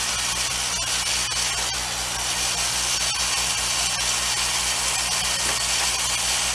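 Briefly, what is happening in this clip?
Steady hum with a constant hiss from the running oven while its door stands open and the chicken turns on the rotisserie.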